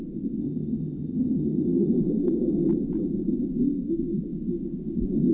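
Low, steady underwater rumble as picked up by a submerged camera, with a faint steady high whine and a few faint clicks about two and a half seconds in.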